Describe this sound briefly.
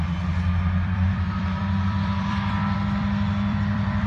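Union Pacific diesel locomotive approaching with an autorack train, its engine drone growing steadily louder. The locomotive's air horn sounds for the crossing in long held tones.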